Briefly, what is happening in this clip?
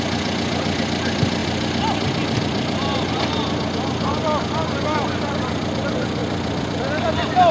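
Voices calling and shouting across an outdoor football pitch.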